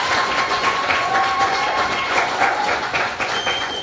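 Audience applauding, with a long whoop from someone in the crowd over it; the applause thins out near the end.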